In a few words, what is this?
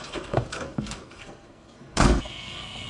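footsteps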